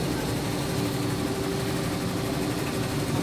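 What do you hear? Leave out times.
Two-head CNY computerized embroidery machine running in production, its needles stitching with a steady, rapid mechanical chatter.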